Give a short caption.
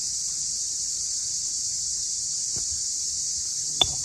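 Steady high-pitched insect chorus.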